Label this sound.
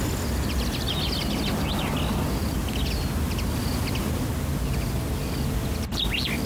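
bird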